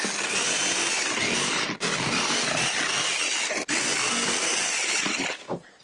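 Corded jigsaw cutting through the black plastic lid of a storage box, the blade running steadily. It pauses briefly about two and four seconds in, then stops twice near the end before starting again.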